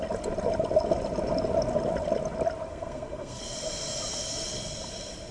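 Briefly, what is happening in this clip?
Scuba diver breathing through a regulator, heard underwater.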